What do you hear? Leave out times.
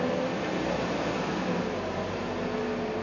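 Scania K230UB city bus's diesel engine and drivetrain heard from inside the passenger cabin while driving. Several whining tones rise and fall as it speeds up, eases off and pulls away again.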